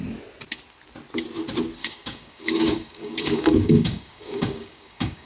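Scattered sharp clicks and knocks at an irregular pace, with faint, low voices in the background.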